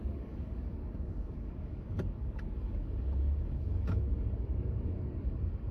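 Steady low rumble of a car's engine and road noise heard from inside the cabin while creeping in heavy traffic. Two sharp clicks stand out, about two seconds and four seconds in.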